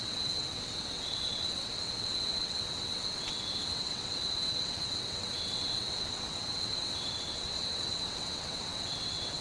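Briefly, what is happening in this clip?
Steady high-pitched chorus of crickets and other insects in woodland.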